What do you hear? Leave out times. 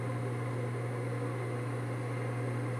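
Industrial sewing machine's electric motor running with a steady low hum while the needle is not stitching.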